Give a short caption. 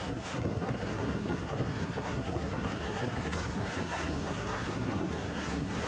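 Pakistan Railways passenger train, the 102 Down Subak Raftar, running at speed, heard from on board: a steady rumble of wheels on the rails.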